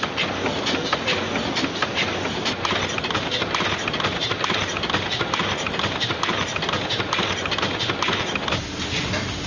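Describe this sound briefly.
Cross compound steam mill engine running: a dense, rapid clatter of valve gear and rods over a steady steam hiss.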